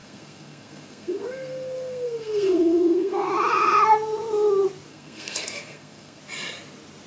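A domestic cat giving one long, drawn-out yowl of about three and a half seconds, its pitch sagging in the middle and rising again: an angry warning at another cat over food. Two short, noisy scuffs follow near the end.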